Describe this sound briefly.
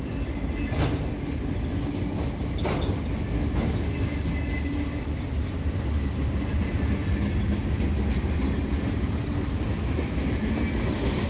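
Freight train rolling steadily past, its wheels clicking over the rail joints.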